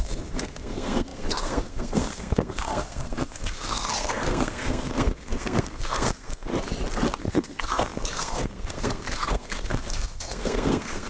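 Close-miked biting and chewing of soft freezer frost: dense, crisp crunches in quick succession, going on throughout.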